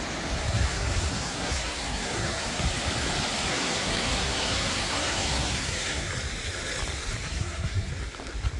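Meltwater stream rushing beneath a snow bridge, with wind buffeting the microphone. The rushing thins out over the last few seconds.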